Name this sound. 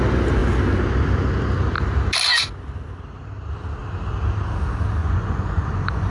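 camera shutter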